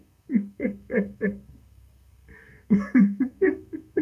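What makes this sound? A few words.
laughter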